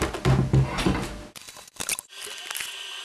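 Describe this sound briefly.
Clicks and knocks of a hand handling a FireWire RAID drive enclosure. After a cut, a steady hum with a higher whine follows.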